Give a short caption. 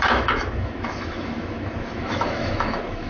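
Screwdriver turning a stainless steel machine screw into a chrome headlight trim bezel: soft scraping and rubbing of metal on metal, broken by irregular sharp clicks as the blade slips and reseats in the screw head.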